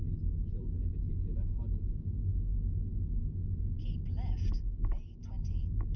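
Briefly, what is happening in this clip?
Steady low rumble of a car's engine and tyres heard from inside the cabin while it creeps along a wet road.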